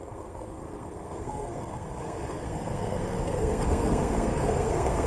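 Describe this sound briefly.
Electric multiple-unit passenger train approaching and running past close by.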